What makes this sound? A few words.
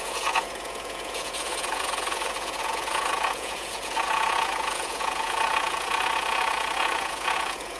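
belt sander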